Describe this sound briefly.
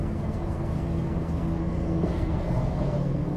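MAN NL 283 city bus heard on board while driving.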